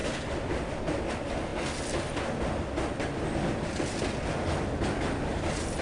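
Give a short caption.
Jabalpur–Coimbatore Superfast Special passenger train running at speed, heard from aboard: a steady rumble and rush of wheels on rails.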